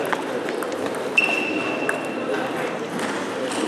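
Table tennis ball being hit and bouncing during a rally, a few sharp clicks of ball on bat and table, over the murmur of voices in a sports hall. The loudest is a sharp knock about one and a half seconds in, followed by a clear ringing ping that lasts about a second.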